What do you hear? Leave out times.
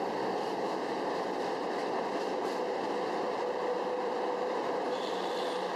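New York City subway work train running through a station, a steady loud rumble of wheels on rail that echoes in the tunnel, with faint high wheel squeals now and then.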